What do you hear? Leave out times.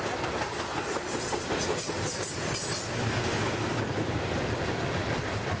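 Freight train's cars rolling past, a steady, loud rumble of steel wheels on rail.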